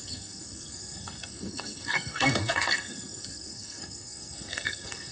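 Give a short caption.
Steady high-pitched insect chirring.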